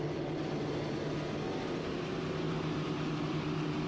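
Twin outboard motors pushing a Cobia 350 center console at cruising speed: a steady engine hum under the rush of wind and water, unchanged throughout.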